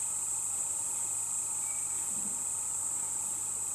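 A steady, high-pitched insect chorus of crickets, unbroken throughout, over a faint low steady hum.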